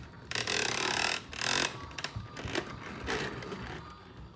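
Playskool Dusty toy vacuum making its noises: a loud hissing whoosh about half a second in and a shorter one just before two seconds, then quieter plastic rattling and clatter.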